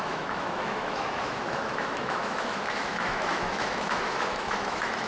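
Audience applause in a large show hall: a steady background of clapping, with sharp, evenly spaced handclaps about three a second standing out from about one and a half seconds in.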